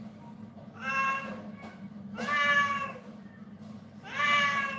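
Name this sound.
cat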